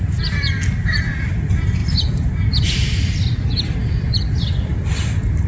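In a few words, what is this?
bird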